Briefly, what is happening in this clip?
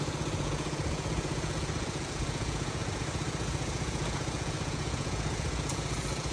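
Steady low engine drone, like an engine idling, holding level with no build-up, over a rushing haze.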